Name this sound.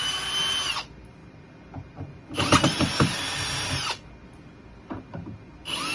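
drill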